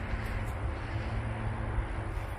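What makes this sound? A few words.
sling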